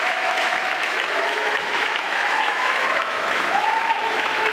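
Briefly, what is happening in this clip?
Audience applauding steadily, a dense continuous clapping with a few voices calling out over it.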